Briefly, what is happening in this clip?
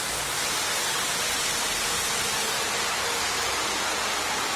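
Fast river water rushing steadily over and between boulders in a rocky white-water rapid.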